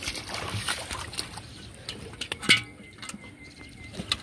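Bare feet splashing and squelching through shallow water and mud, then sharp splashes and knocks as a catfish is lowered into a pot of water holding other live catfish, loudest near the end.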